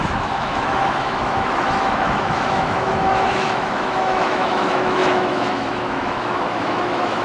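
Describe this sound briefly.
Cessna 750 Citation X business jet in flight.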